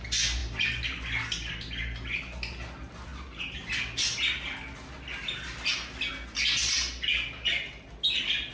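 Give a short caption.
A small flock of budgerigars calling.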